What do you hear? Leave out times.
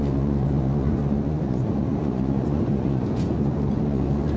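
Airbus A330-200 cabin noise heard from a window seat.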